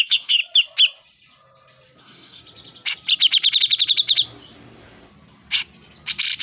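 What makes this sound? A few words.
bulbul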